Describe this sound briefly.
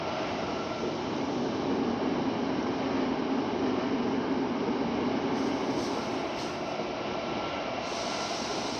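Tokyo Metro 07 series subway train running, heard from inside the car: a steady rumble of wheels on rail, with a low hum that fades in and out.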